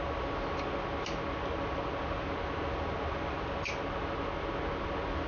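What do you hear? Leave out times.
Three light clicks of metal tongs against a steel pan as wet yarn skeins are turned in dye. Under them runs the steady hum and faint whine of induction cooktops, heating the dye bath.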